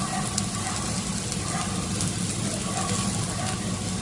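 Chopped onions, chillies and curry leaves frying in oil in a pan: a steady sizzle with occasional faint crackles.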